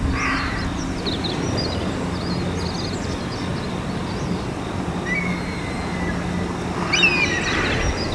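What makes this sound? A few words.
crow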